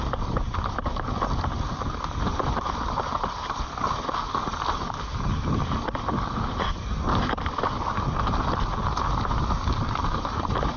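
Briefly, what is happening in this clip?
Kona Honzo ESD hardtail mountain bike ridden fast down dirt and gravel trail: tyres rolling over the ground, the bike rattling and knocking over bumps, and wind on the microphone.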